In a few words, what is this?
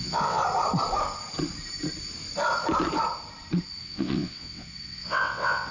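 animal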